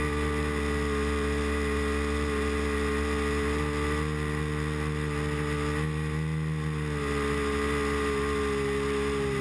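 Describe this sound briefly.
Onboard sound of a .90-size four-stroke nitro model airplane engine running steadily in flight.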